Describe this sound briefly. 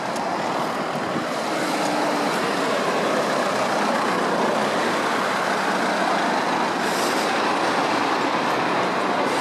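Road traffic noise.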